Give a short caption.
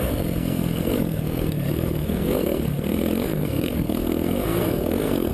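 Dirt bike engine running hard on the move, its pitch rising and falling as the throttle opens and closes over sandy, rough desert track, heard close up from on board the bike, with occasional knocks and rattles from the ride.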